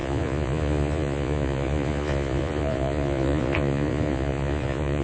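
Steady low hum and noise of a train station platform, with a brief click and a short high ping a little under four seconds in.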